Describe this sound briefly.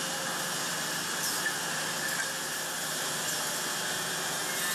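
Woodmaster double-ended CNC tenoning machine running: motors hum while the cutters mill tenons and spinning abrasive brush wheels sand short wooden pieces, giving a steady, loud rasping noise.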